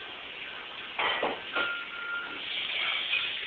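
A single sharp knock a little over half a second in, then a fainter click and a soft short tone, over low hiss and faint rustling.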